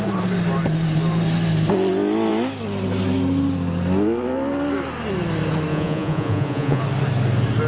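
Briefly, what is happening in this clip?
Autograss race cars on a dirt oval, a single-seater special and saloon cars, their engines running hard through a bend.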